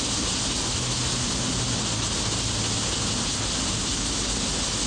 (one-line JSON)
{"title": "月眉國小, Guanshan Township - Cicadas sound", "date": "2014-09-07 09:56:00", "description": "Cicadas sound, Traffic Sound, In elementary school, Very hot weather\nZoom H2n MS+ XY", "latitude": "23.01", "longitude": "121.15", "altitude": "209", "timezone": "Asia/Taipei"}